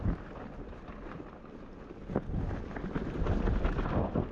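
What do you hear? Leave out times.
Electric mountain bike ridden down a rocky, dry trail: tyres crunching over rocks and loose dirt, with frequent knocks and rattles from the bike under a wind rumble on the microphone.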